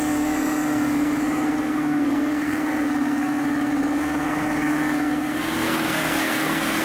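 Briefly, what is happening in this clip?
Bass boat outboard motor running at speed with a steady drone.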